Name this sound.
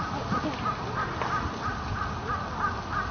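bird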